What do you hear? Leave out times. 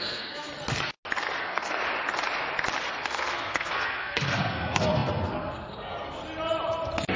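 Indoor volleyball rallies in a large hall: the ball is struck and hits players' arms and the floor, with each impact echoing. Voices carry through the hall, and the sound changes abruptly a few times where short clips are cut together.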